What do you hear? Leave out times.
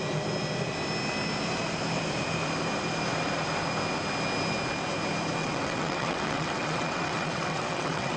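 Helicopter engine and rotor running steadily in flight, heard from inside a cabin with its doors off: a dense, unbroken rush of rotor and wind noise with a steady high-pitched whine over it.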